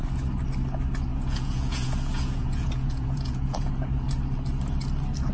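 Steady low hum of a car idling, heard inside the cabin, with faint wet licking clicks from a Yorkshire terrier lapping whipped cream out of a small cup.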